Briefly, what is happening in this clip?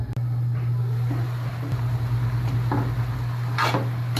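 Metal spatula clinking and scraping against a steel wok as vegetables are stirred and tossed: many separate knocks.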